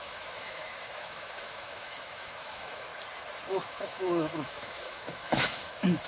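Steady, high-pitched chorus of forest insects droning without a break. Faint voices come in about two-thirds through, and a couple of sharp clicks sound near the end.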